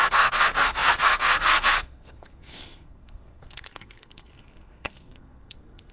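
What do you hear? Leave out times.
A hard object is scrubbed rapidly back and forth against asphalt.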